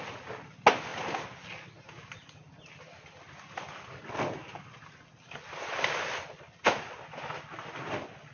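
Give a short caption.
Banana leaves and stalks rustling in swells as they are handled and pulled about. Irregular sharp cracks or chops fall between the swells, several in all.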